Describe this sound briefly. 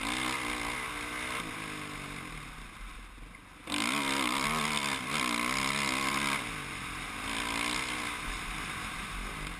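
Off-road dirt bike engine revving up and down as it is ridden through a race course.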